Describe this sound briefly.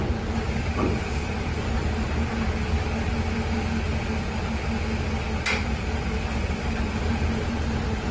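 Steady low hum, with a few sharp metallic clicks and knocks as the snowplow's mount hardware and connectors are handled.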